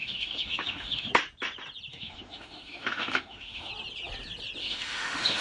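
A brood of chicks peeping in a dense, continuous chorus, with a sharp knock about a second in. Near the end, chick feed poured from a bucket into a plastic feeder adds a steady rush.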